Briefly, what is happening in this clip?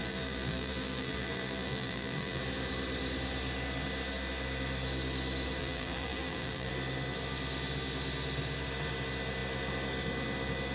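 Wood lathe running steadily, its motor humming with a thin high whine, while a turning tool cuts an epoxy pen blank into long ribbon shavings.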